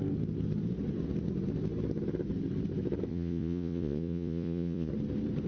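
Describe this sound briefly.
Kawasaki Ninja sport bike's engine running steadily at low, rolling speed, heard muffled through a camera mounted on the bike.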